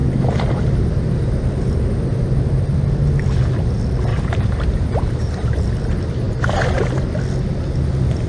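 A hooked bass splashing and thrashing at the surface as it is reeled to the bank. The loudest splash comes about six and a half seconds in, as the fish is lifted out of the water. A steady low hum lies underneath.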